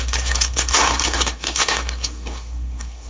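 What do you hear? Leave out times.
Foil Yu-Gi-Oh booster pack wrapper crinkling as it is pulled from the box and torn open, with several sharp crackles and rips.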